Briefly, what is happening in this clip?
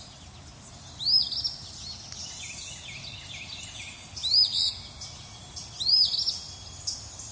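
Songbirds chirping and calling.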